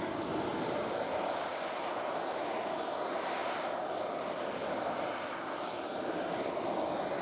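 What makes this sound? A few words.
jet engine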